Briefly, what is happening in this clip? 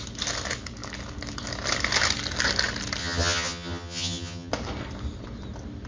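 Thin plastic wrapping crinkling and tearing as a Mini Brands capsule ball is unwrapped by hand.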